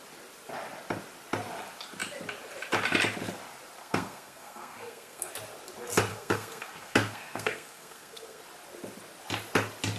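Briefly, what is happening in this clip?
Handling noise from a camera shoulder strap being threaded through its lug and keeper.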